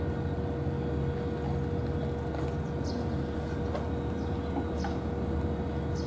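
Two cats eating wet food from bowls: a few faint, short chewing clicks spread over several seconds, over a steady low rumble.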